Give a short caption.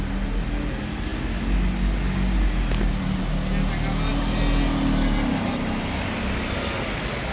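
Castrosua New City city bus pulling past.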